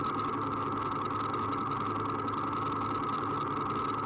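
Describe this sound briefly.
Motorcycle engine idling steadily.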